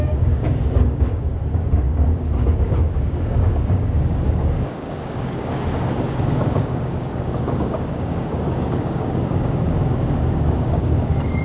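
Miniature toy train running along its track, heard from aboard: a steady low rumble with clicking from the wheels, plus a short steady tone at the very start. The heavy rumble drops away about four and a half seconds in, leaving a lighter running noise.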